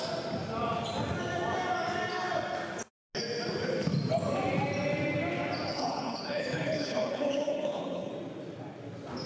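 Live game sound of a basketball game in a gymnasium: a ball bouncing on the hardwood floor and players' indistinct shouting. The sound drops out briefly about three seconds in.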